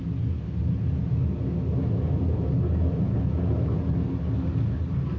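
Deep, steady rumble from a nature documentary's soundtrack, played through classroom speakers and picked up in the room.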